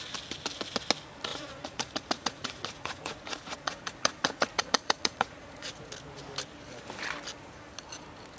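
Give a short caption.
Wooden pestle pounding chilies and herbs in a stone mortar.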